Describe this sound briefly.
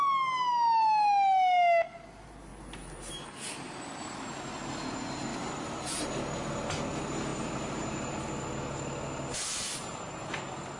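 Emergency vehicle siren wailing loudly.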